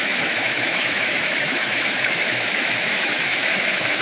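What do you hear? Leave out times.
Stream water flowing, a steady even rush.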